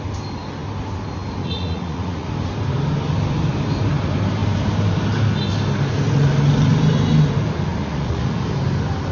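Low engine rumble of a passing road vehicle, swelling over a few seconds and then easing off, with a couple of brief high-pitched beeps.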